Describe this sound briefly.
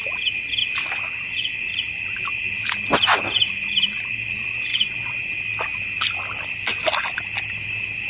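Night chorus of insects: a steady high trill with rapid pulsed chirps repeating above it, with scattered frog calls mixed in. A few soft clicks of handling in the wet grass stand out.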